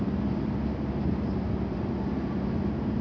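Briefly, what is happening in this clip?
Low, steady rumble of a large cruise ship manoeuvring under its engines and thrusters.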